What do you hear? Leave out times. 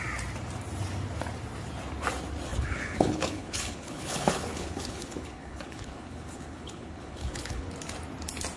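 Thin plastic packaging crinkling and rustling in the hands, with scattered sharp clicks and crackles as a clear zip pouch holding a wristwatch is handled and opened.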